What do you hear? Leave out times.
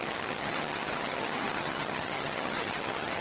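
Heavy tropical rain pouring steadily onto standing floodwater: a dense, unbroken hiss of drops.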